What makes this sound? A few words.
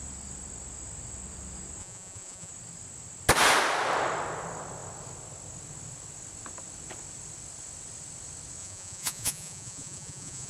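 gunshot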